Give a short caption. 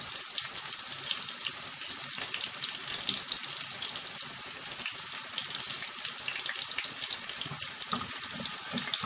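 Chopped onion and green chillies frying in hot oil in a nonstick frying pan.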